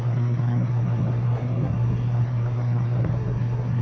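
Room tone: a steady low hum with a faint even hiss over it, and no distinct sound events.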